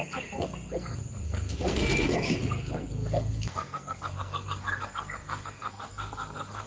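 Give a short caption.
Backyard ducks and chickens: wings flapping in loud bursts a few times, between scattered short high chirps and soft clucking from the flock.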